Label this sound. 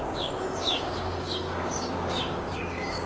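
bird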